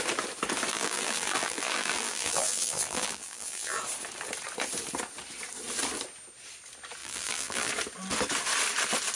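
Wrapping being crumpled and rustled by hand as items are unwrapped, in irregular crackling handfuls; it dies down briefly past the middle, then resumes.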